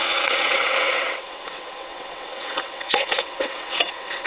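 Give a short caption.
Plastic geometry template and pen handled on paper.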